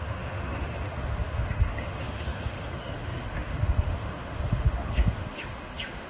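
Wind gusting over the microphone in uneven low rumbles, with a few short high bird chirps.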